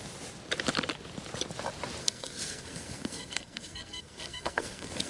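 Spade cutting and scraping into dry soil with a few knocks, then, a little past halfway, an XP Deus metal detector giving a short run of repeated high beeps as its coil is swept over the hole: a target signal the detectorist judges promising.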